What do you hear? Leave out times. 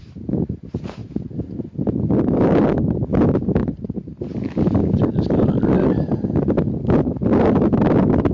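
Wind buffeting the microphone in surging gusts, with scattered short clicks and knocks of handling.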